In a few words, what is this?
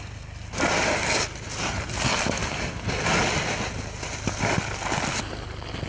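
dried tomatoes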